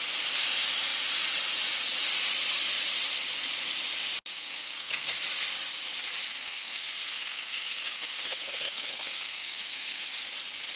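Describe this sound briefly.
Central Machinery 20-pound portable sandblaster hissing steadily as compressed air and blasting media stream from the hand nozzle onto a rusty steel bar, stripping rust and old paint down to bare metal.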